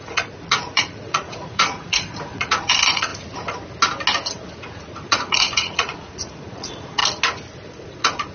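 Hands kneading stiff wheat-and-coconut-milk dough in a bowl, making irregular light clicks and taps, about two to three a second, with a louder cluster about three seconds in.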